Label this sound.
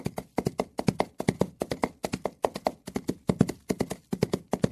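horse hooves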